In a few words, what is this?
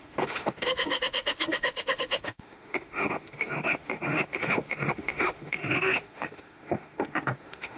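knife blade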